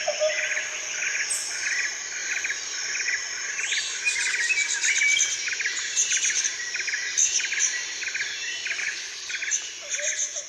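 Nature ambience of many birds chirping over a steady high insect buzz, with short chirps repeating about twice a second and a run of lower quick notes at the start and again near the end. It fades out at the very end.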